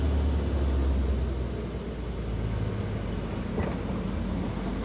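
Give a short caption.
Bus diesel engine droning heavily from inside the passenger cabin as the bus climbs a steep road, its pitch shifting a few times.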